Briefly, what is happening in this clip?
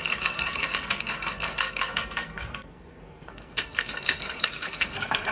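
Glass marbles rolling and clattering through a marble run: a dense rattle of clicks and clinks in long stretches, with brief lulls between.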